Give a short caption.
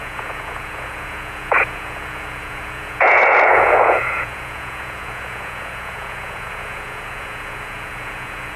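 Apollo lunar surface radio loop: a steady hiss and hum with short bursts of radio noise and runs of quick clicks. The sound is cut off in the highs like a voice channel.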